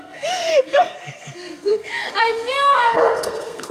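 A dog yipping and barking in excited play, a run of short high calls.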